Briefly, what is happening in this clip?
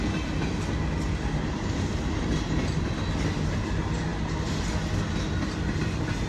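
Covered hopper cars of a freight train rolling past, a steady rumble of steel wheels on the rails.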